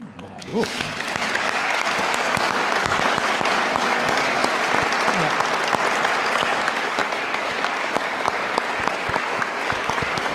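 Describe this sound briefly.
Audience applauding.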